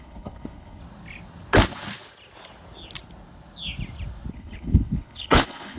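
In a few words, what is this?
revolver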